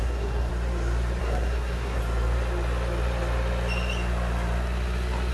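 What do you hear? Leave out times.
Heavy diesel engine of earthmoving machinery running steadily, a loud, even low drone that does not rise or fall.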